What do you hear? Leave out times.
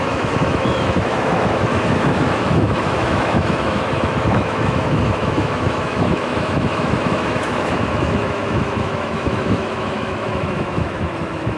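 Wind buffeting the microphone and tyres hissing on the wet road as a Sur-Ron X electric dirt bike rides through rain, with a thin motor whine slowly falling in pitch as the bike slows.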